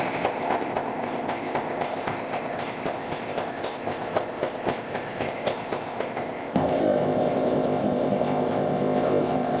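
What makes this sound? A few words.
power hammer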